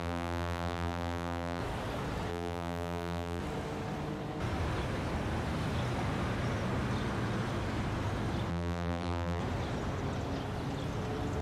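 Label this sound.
motor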